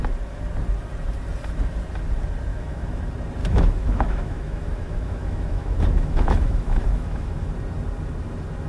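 Car driving along a road: a steady low rumble of engine and road noise. Two pairs of short knocks are heard, the first about three and a half seconds in and the second about six seconds in.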